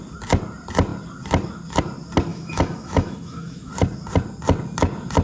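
Cleaver chopping garlic cloves on a plastic cutting board: sharp, regular knocks about two a second, quickening a little after the middle.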